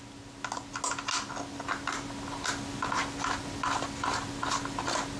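Steel tubular spanner clicking against the shutter retaining ring inside the back of a Kodak Retina IIIc as it is seated and turned to tighten the ring. It makes a string of small, irregular metallic clicks, two or three a second, over a faint steady hum.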